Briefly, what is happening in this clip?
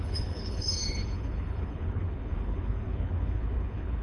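Polish EN57 electric multiple unit approaching a station: a steady low rumble.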